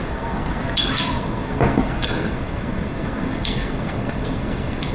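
Table-eating noises from a whole king crab meal: a few short, sharp clicks of crab shell and utensils, with one louder knock a little under two seconds in, over low room noise.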